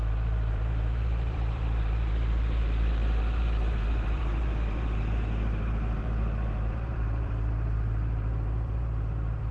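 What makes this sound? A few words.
tractor engine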